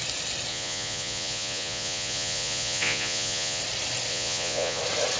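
Onion-tomato masala with freshly added chilli powder, turmeric and ginger-garlic paste sizzling steadily in hot oil in a pan.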